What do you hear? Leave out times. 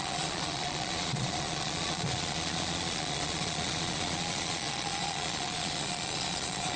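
Homemade engine-driven bandsaw running steadily as its blade rips through a short teak log.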